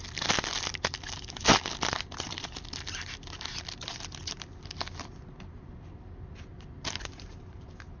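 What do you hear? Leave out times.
Foil wrappers of 2020 Panini Chronicles football card packs being torn open and the cards shuffled through by hand: a run of crackling and crinkling clicks, with three longer, louder spells of wrapper tearing and crinkling spread through.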